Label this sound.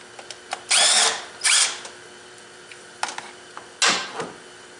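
power driver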